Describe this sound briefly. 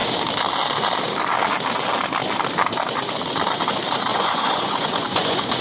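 Kerala temple-festival fireworks (vedikettu): a dense, unbroken barrage of firecracker explosions going off so fast that they merge into one steady din.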